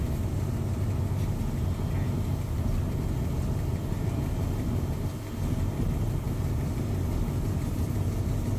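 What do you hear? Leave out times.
Diesel train running along the line: a steady low rumble of the engine and wheels on the rails.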